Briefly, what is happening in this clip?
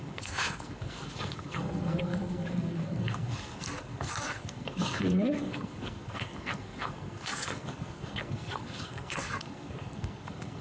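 A hand squeezing and working a thick rice-flour batter in a stainless steel bowl: irregular wet squelches and small clicks of fingers in the dough.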